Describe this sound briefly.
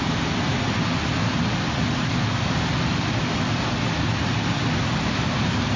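Car wash blower dryers by Specialty Equipment running at full blast: a loud, steady air rush with a low motor hum underneath.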